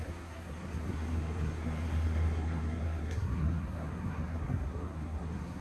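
Wind gusting over the microphone, a buffeting low rumble that swells strongest about two to three seconds in, with a faint rush of stirred foliage.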